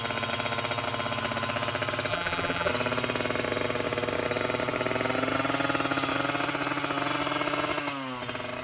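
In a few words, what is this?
motorcycle engine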